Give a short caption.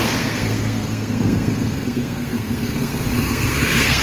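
Traffic passing on a wet road: cars and motorbikes go by over a steady low engine hum.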